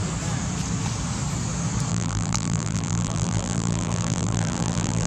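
Steady rumbling hiss of outdoor background noise, even in level throughout, with a faint tick or two near the middle.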